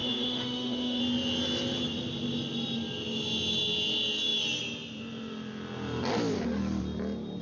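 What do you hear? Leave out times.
Motorcycle engines running and revving.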